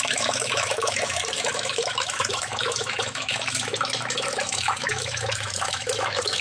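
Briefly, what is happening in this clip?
A thin stream of leaking water pours steadily into a water-filled tank and splashes on the surface.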